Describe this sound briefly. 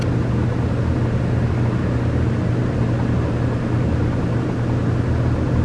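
Steady low hum with an even hiss, the running of a room's ventilation unit.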